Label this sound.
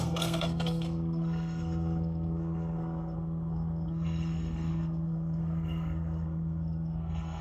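level crossing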